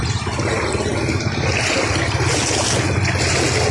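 Mitsubishi L200 Triton pickup wading through floodwater: a steady low engine hum under the rush and splash of water pushed aside by the truck, the splashing swelling loudest about two and a half seconds in.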